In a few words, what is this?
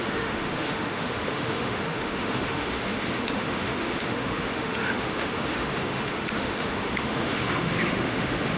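outdoor ambience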